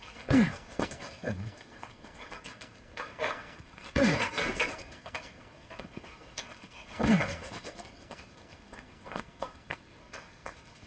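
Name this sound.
punching bag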